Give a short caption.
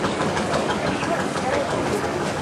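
Background murmur of voices from a crowd, with a motorcycle engine idling steadily among them.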